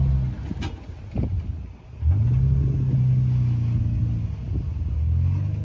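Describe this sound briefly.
Jeep Wrangler engine working hard under load as the Jeep crawls up a sandstone rock ledge.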